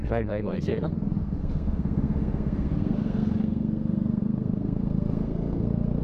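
Motorcycle engine with an aftermarket Akrapovic exhaust running steadily under way, with a deep, fast exhaust note that grows a little louder around the middle. A voice speaks briefly about half a second in.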